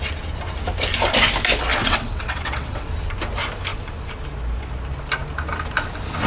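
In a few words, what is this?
cable connectors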